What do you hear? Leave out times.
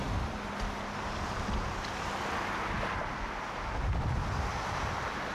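Road traffic passing close by.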